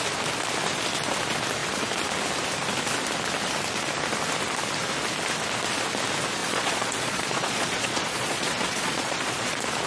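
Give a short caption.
Steady rainfall: a dense, even hiss of rain with many small drop ticks scattered through it.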